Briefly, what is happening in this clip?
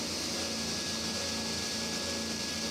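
Table saw running with its dust extractor, cutting wood: the blade is cutting a rebate into the solid-wood cabinet side to seat a piano hinge. The sound is steady, with a faint high whine throughout.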